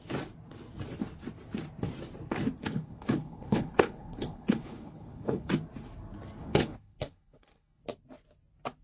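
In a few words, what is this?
slime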